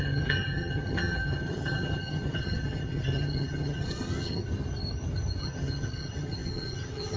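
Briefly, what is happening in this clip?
An MBTA commuter rail train approaching and running past.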